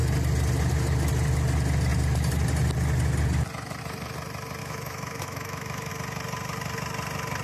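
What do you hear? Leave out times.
Mahindra CJ500 jeep engine idling in first gear and four-low, pulling the jeep along at a crawl with no accelerator given.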